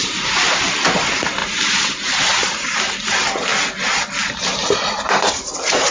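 Whiteboard eraser wiping across a whiteboard: a steady, dry rubbing hiss. After about five seconds come a few sharp clicks.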